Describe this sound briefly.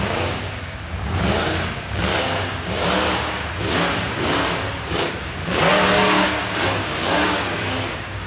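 Monster truck engine revving hard over and over.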